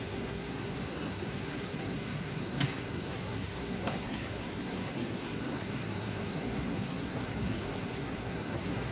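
Steady whirring hum of a room fan, with two light clicks about three and four seconds in.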